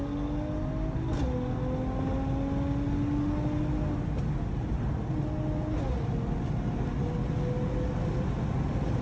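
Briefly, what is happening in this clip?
Mercedes-AMG GT53's turbocharged 3.0-litre inline-six, heard from inside the cabin, pulling hard under acceleration. The engine note rises.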